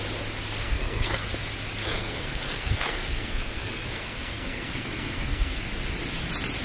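Footsteps and rustling through dry leaf litter and forest undergrowth, with a few short, sharp crackles along the way.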